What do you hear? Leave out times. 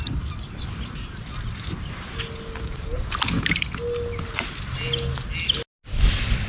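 Wind buffeting the microphone.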